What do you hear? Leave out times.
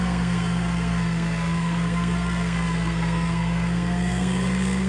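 Diesel tractor engine and its tractor-driven forage harvester running steadily under load while chopping tall sorghum: a constant drone that holds the same pitch throughout.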